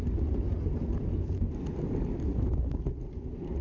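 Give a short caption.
Wind buffeting the microphone of a camera riding in a bunch of road-race cyclists: a steady, loud, low rumble with a few short clicks.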